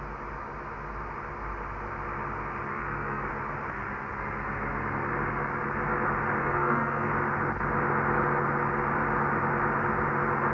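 A moving car's steady running noise, heard from inside the cabin: an even rush with a low hum, slowly growing louder.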